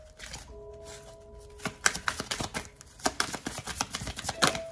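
Tarot cards being shuffled and handled: a run of quick, sharp clicks and snaps of card stock. Soft held tones sound behind them, fading out partway through and coming back near the end.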